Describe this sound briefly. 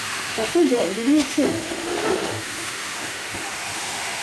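Chicken curry sizzling steadily in its own separated oil in a frying pan, the sign that the kosha (slow browning) stage is well done.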